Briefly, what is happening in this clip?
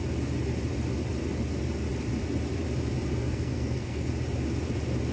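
Large diesel engine of harvest farm machinery running steadily at constant speed, a continuous low drone.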